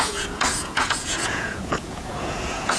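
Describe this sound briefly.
Writing by hand.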